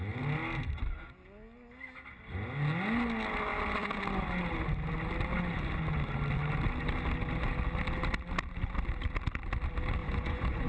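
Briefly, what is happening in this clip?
Carcross buggy's motorcycle-derived engine heard onboard, revving up as it pulls away.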